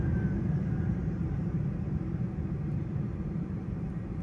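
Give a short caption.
Boeing 747-400 cabin noise on the landing roll: a loud, steady, deep rumble from the engines and the wheels on the runway.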